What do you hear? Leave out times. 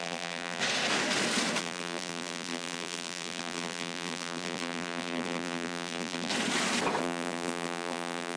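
Steam train running: a steady loud rush of steam and carriage wheels on the rails.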